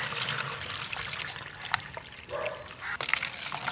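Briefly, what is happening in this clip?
Watermelon juice pouring in a thin stream into thin plastic cups, a steady liquid trickle.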